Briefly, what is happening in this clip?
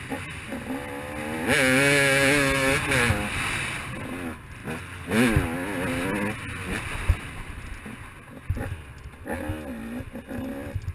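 KTM 200 XC-W two-stroke dirt bike engine heard from the rider's helmet.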